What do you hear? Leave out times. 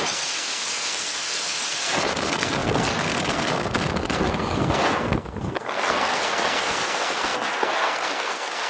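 Freefall wind rushing and buffeting hard against the camera's microphone.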